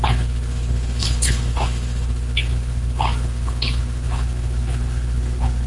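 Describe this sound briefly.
Pringles potato crisps being bitten and chewed: faint, irregular crisp crackles over a steady low electrical hum.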